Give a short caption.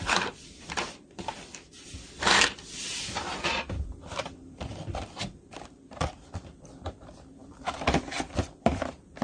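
Irregular clicks, taps and short rustles of hard plastic action figures and their small accessories being handled, posed and set down on a wooden table.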